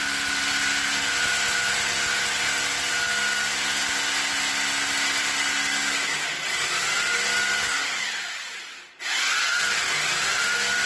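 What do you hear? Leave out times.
Electric drill boring fixing holes into a ceramic-tiled wall to mount a washbasin. It runs steadily in two long spells.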